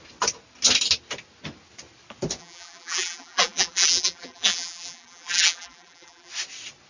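Die-cast Hot Wheels cars and the plastic starting gate of a multi-lane Hot Wheels race track clicking and clattering as cars are set into the lanes. The clicks are short, sharp and irregular, and the loudest comes about four seconds in.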